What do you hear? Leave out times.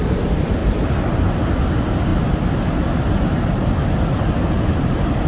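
Athabasca Falls, the glacial Athabasca River plunging over a rock lip, heard as a steady, loud rush of falling water.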